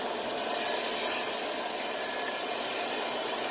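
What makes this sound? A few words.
circular saw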